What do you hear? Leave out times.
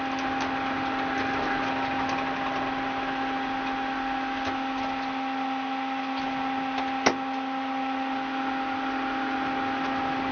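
Ride-on mini train running on its track.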